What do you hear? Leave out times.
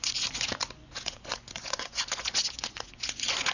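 Wrappers of Panini Prizm Premier League trading card packs crinkling and tearing as the packs are ripped open and handled.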